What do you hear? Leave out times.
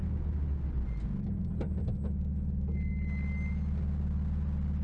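Porsche 997 GT2's twin-turbo flat-six, heard from inside the cabin, running low as the car rolls to a stop.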